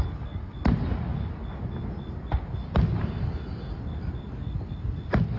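Aerial firework shells bursting: three sharp bangs roughly two seconds apart, with a fainter one between the first two. Each bang is followed by a low rumbling echo.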